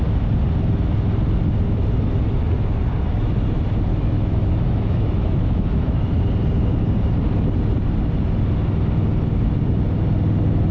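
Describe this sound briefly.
Harley-Davidson Fat Boy Lo's V-twin engine running steadily at cruising speed, with wind rush over the microphone.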